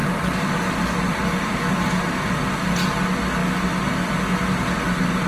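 Steady low hum with a constant background hiss: the room tone of a small room with no one near the microphone.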